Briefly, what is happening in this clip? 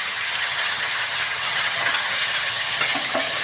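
Chilli cauliflower, onions and peppers sizzling in a stainless steel wok while a steel spatula stirs and tosses them. Frequent sharp clinks and scrapes of metal on metal run over a steady frying hiss.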